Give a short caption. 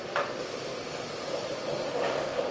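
Steady background rumble.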